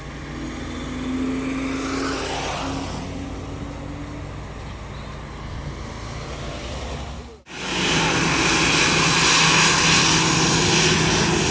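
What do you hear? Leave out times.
Airbus A320-family jet airliner's engines running on the runway, a steady noise with a low hum and a high whine.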